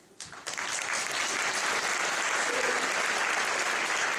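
Audience clapping, starting suddenly about half a second in and building to steady, sustained applause.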